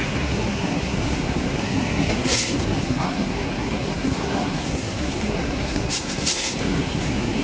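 Thin plastic bag crinkling in two short bursts, a little under two and a half seconds in and again near the end, as live mantis shrimp are tipped into it from a plastic basket, over a steady low background rumble.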